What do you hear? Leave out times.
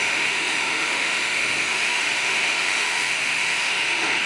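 Large circular saw blade of a round-log push table saw cutting lengthwise through a log as the carriage is pushed along, a steady, loud sawing noise that runs without a break.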